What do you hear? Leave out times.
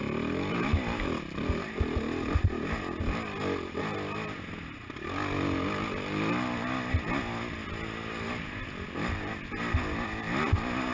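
AJP SPR 310 enduro bike's single-cylinder engine, its pitch rising and falling as the throttle opens and closes while it is ridden over rough ground, with many short sharp knocks from the bumps.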